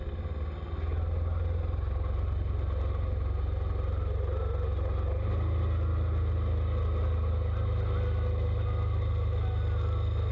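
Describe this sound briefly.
An ATV engine running steadily under load as the machine drives through shallow trail water, a loud low rumble throughout.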